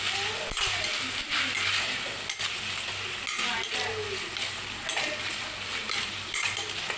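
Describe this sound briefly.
Metal spatula stirring and scraping chopped vegetables frying in oil in an aluminium pressure cooker: a steady sizzle with frequent clicks and scrapes of metal on the pan.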